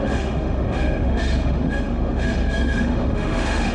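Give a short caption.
ÖBB class 2050 diesel-electric locomotive running past and pulling away.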